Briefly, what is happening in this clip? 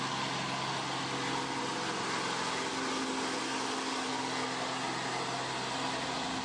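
Hino Ranger dump truck's diesel engine labouring up a steep climb, barely able to pull, growing louder as it nears and passes.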